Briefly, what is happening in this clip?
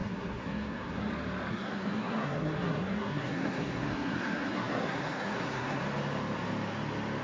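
A road vehicle passing.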